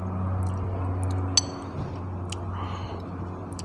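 Steady low hum with a few scattered small clicks, and one sharp bright clink about one and a half seconds in.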